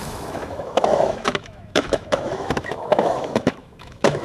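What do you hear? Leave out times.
Skateboard on OJ Insane-A-thane urethane wheels rolling over smooth concrete with a steady hiss.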